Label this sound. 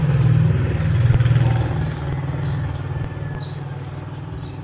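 bird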